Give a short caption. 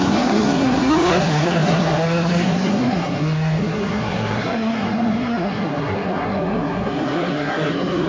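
Supercharged Mustang drag car engine held at high revs on the line.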